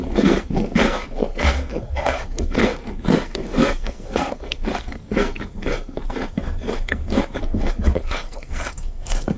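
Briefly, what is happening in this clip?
Close-miked eating: a person bites into and chews crunchy chocolate balls, with rapid, irregular crunches and wet chewing clicks going on all the way through.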